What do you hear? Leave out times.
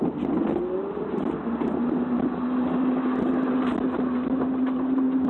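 Electric mobility scooter's motor whining as it rides.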